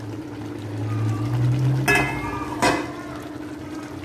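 Metal spoon stirring chopped vegetables into a masala in a metal cooking pot, with two ringing clanks of the spoon against the pot about two and three seconds in. A steady low hum runs underneath.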